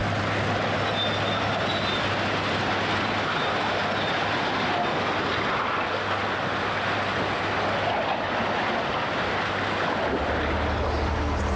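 A loud, steady rushing noise set off by touching a control on construction equipment, with a deeper rumble under it that swells up again about ten and a half seconds in.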